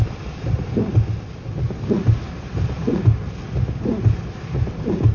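Heavy rain on a car, heard from inside the cabin, with the windshield wipers sweeping in a steady rhythm of about one low thump a second.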